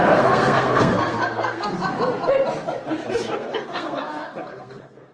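Several people talking and laughing together, fading out to silence near the end.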